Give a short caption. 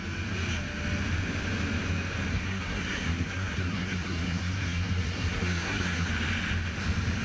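Onboard sound of a Honda sport bike riding at speed: a steady rush of wind over the microphone with the engine's note underneath, slowly rising and falling.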